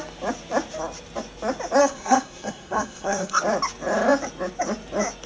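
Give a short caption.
Bouvier des Flandres puppies whining and yelping.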